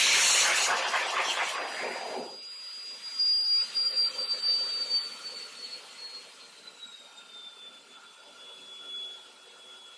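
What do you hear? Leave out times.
PetNF force dryer (dog grooming blower) running at high speed: a steady high motor whine under a loud rush of air, with several very loud gusts.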